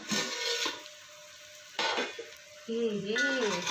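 Aluminium cooking pot's lid clattering as it is lifted off, then a steel spoon knocking and scraping against the pot as chicken is stirred, with the food sizzling lightly.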